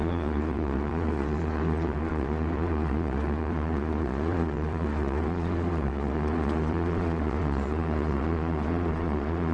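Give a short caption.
Steady cabin noise of an Airbus A319 in flight: a continuous low engine drone under a rushing hiss of airflow.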